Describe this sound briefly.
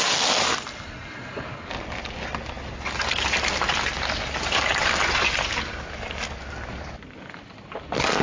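Car tyre rolling onto and crushing one object after another.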